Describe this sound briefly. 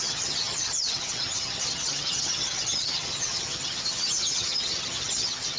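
White-eyes (pleci) chirping and twittering.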